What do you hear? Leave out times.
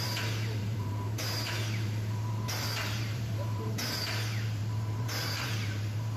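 A pressure washer running with a steady low motor hum.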